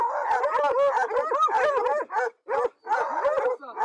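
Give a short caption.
Dogs yelping in rapid, repeated calls that rise and fall in pitch, several overlapping.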